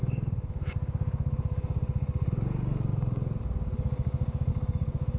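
Motorcycle engine running with a steady, rapid low pulse that swells briefly around the middle.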